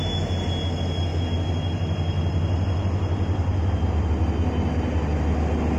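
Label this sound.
diesel train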